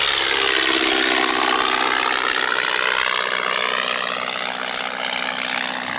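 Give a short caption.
De Havilland Tiger Moth biplane's Gipsy Major engine and propeller flying past.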